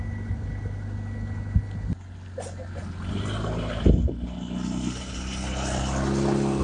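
Steady low engine hum of a Bofors FH-77B howitzer's auxiliary power unit, with a single clank about four seconds in. The engine note climbs near the end.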